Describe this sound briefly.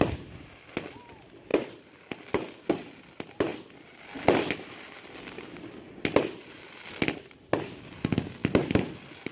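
Aerial fireworks shells bursting in a rapid, irregular series of bangs and pops.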